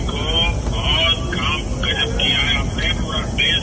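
A man's voice speaking through a phone's loudspeaker, thin and cut off above the mid-range, over the steady low rumble of a moving vehicle.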